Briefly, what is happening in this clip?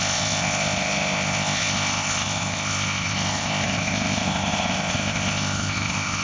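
Petrol brush cutter's small engine running at high speed while cutting grass.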